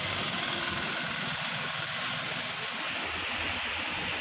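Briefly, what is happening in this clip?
Steady hiss of heavy rain with traffic splashing through floodwater on the road.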